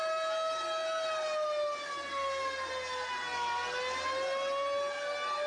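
Ship's horn sounding one long unbroken blast, its pitch sagging slowly about two-thirds of the way through and climbing back.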